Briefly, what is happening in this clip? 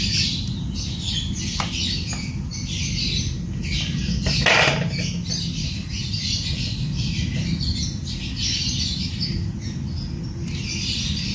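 Birds chirping continuously in the background, with a few sharp clicks and knocks of hard plastic Little Tikes toy food pieces being handled and set down on tile.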